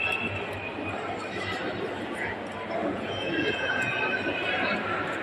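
Indistinct background voices of people talking, over the steady noise of a busy public space.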